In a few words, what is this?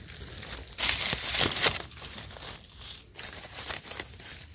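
dry leaves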